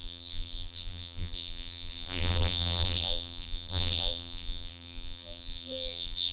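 Eurasian siskins and redpolls twittering softly and continually with short, high calls. A loud rush of noise comes about two and a half seconds in, with a shorter one near four seconds.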